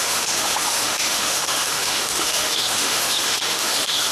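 Steady rain falling, with a few short ticks over the even hiss.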